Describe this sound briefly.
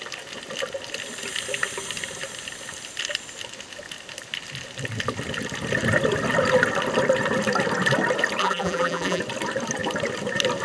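Scuba diver's regulator breathing underwater: a brief high hiss of inhalation.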